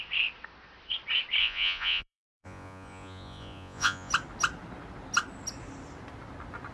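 High, bird-like chirps in two stretches. First comes a run of about seven quick chirps. After a brief silent gap come a handful of sharp single chirps over faint hiss, with a quick flurry of softer ones near the end.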